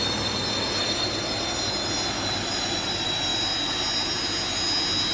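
Jet turbine engine of an unlimited hydroplane, a Lycoming T55 turboshaft like a Chinook helicopter's, running with a steady high-pitched whine over a dense rushing roar.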